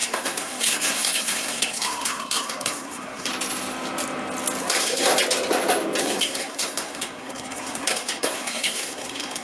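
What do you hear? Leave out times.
Metal coins clinking and clattering in an arcade coin pusher machine as coins are dropped in and land on the playfield and against the piles of other coins, a constant run of sharp metallic clicks. A low steady hum runs underneath.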